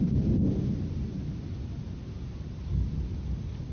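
Thunder rumbling: a low roll swells in just after the start, is loudest within the first second, then dies away, with a smaller second rumble about three seconds in, over a steady hiss of rain.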